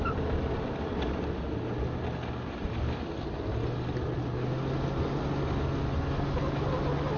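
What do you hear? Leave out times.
Snowmobile engine running steadily at trail speed.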